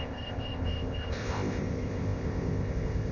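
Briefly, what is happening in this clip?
Hong Kong Light Rail Phase III tram car running, heard from on board, with a steady electric hum and low rumble.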